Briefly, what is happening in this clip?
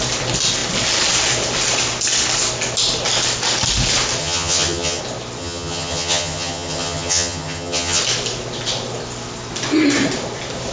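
A plastic cereal bag crinkling and rustling as it is handled for most of the clip.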